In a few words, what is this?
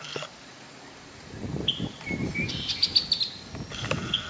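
zoom motor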